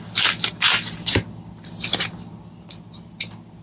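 A few short, faint crisp paper-handling sounds: photo pages and pocket pages being handled and fitted into a ring-bound planner.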